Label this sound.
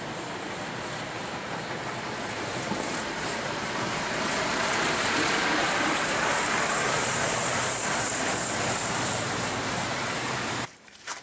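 road traffic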